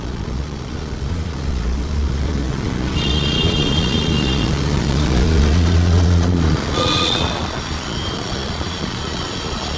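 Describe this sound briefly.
Busy city road traffic from a moving vehicle: engine and tyre rumble that swells and fades as traffic passes, with several short horn honks and a high squeal or two.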